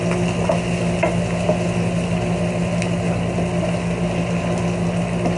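Garlic and onion sautéing gently in oil and margarine in a stainless steel frying pan, stirred with a spatula, with a couple of light spatula taps on the pan about a half and one seconds in. A steady low hum runs underneath.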